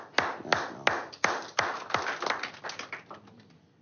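A small group of people applauding briefly: loud, evenly spaced hand claps about three a second, with fainter scattered claps mixed in, thinning out and dying away after about three seconds.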